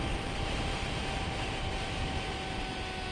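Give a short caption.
Electric motor and propeller of an RC Stryker flying wing, heard from a camera on the plane.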